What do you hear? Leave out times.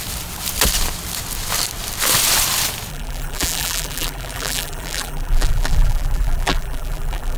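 A hand hoe chopping into soil and dry leaf litter.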